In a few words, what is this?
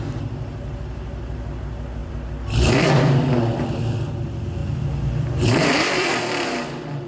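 car engine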